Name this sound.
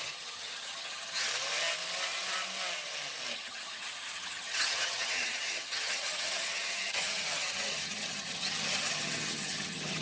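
angle grinder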